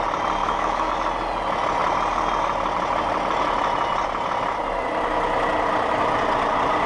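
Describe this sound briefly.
Big-rig diesel engine running steadily, heard close up from the truck's front bumper, with a few small shifts in pitch.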